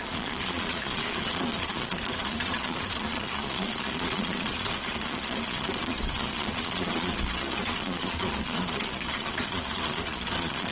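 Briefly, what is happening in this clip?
Moderate summer rain falling steadily on a roof window, a dense stream of small drop impacts with no thunder.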